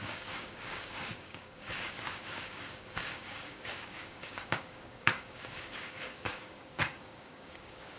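Hands rolling soft bread dough on a wooden board, a dry rubbing and brushing of palms over the wood. Past the middle come four sharp taps on the board, the loudest about five seconds in, before it goes quiet.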